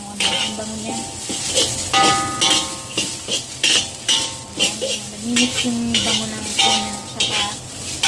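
Metal ladle repeatedly scraping and clanking against a black wok while stir-frying sliced ginger and scallions in hot peanut oil. Some strikes leave a short metallic ring, over a steady sizzle.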